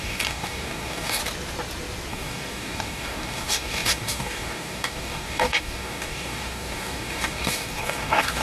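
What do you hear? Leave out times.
A hobby knife cutting paper along a plastic ruler on a board, with light scrapes and clicks as the knife, ruler and paper are handled and moved.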